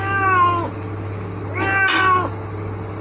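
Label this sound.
cat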